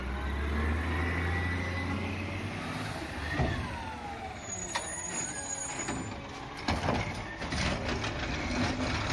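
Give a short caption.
Automated side-loader garbage trucks working curbside carts. The engine revs up and down to drive the hydraulic arm.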